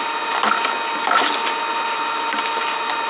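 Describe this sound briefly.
Hand wire stripper at work on a wire: irregular sharp clicks and snips of its jaws, mixed with small knocks of the tool and cable ends being handled.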